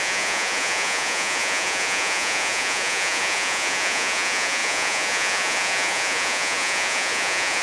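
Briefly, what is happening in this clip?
Cascading waterfall, water tumbling down many small falls over moss-covered rock: a steady, unbroken rush.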